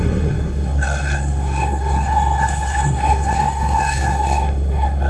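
Steady low drone of the shrimp trawler's engine under way. A sustained high tone enters about half a second in, sliding up and then holding its pitch for several seconds, with a short break near the end.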